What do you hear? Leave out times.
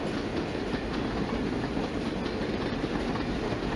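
HO scale model passenger cars rolling past on track: a steady rolling clatter of wheels on rail.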